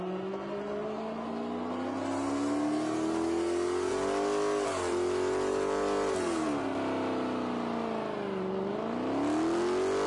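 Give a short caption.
Dodge Challenger doing a burnout, the rear tyres spinning on the pavement.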